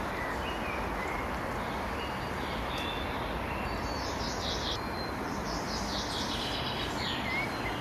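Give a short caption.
Birds chirping and calling over a steady low hiss of outdoor ambience.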